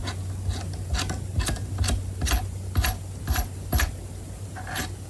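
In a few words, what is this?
sewing machine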